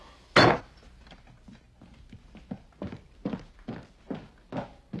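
A loud wooden thump about half a second in, then footsteps on a wooden floor, about two or three steps a second.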